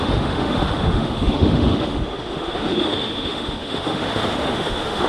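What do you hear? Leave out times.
Wind rushing over an action camera's microphone while sliding down a groomed snow run at about 14 mph, with the hiss and scrape of packed snow underneath.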